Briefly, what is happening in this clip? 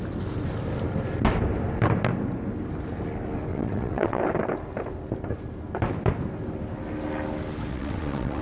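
Aerial fireworks shells bursting overhead, a dozen or so bangs at irregular intervals over a continuous rumble.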